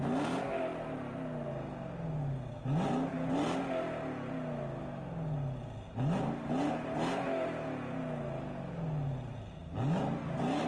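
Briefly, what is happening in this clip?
Lexus LX570's 5.7-litre V8 with a reworked aftermarket exhaust, heard at the tailpipes.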